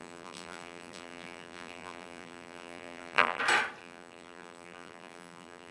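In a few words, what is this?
spatula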